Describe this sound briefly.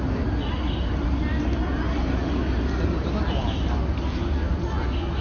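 A skipping rope slapping on a paved path as feet land, a fast run of light clicks.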